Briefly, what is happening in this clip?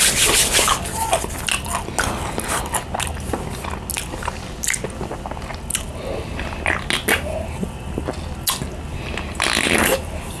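Close-up crunching and chewing of tortilla chips: a run of sharp, crisp crackles as the chips are bitten and chewed.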